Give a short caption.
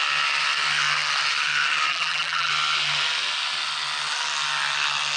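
A toothbrush scrubbing teeth in a steady, continuous hiss, as plaque-disclosing dye is brushed off.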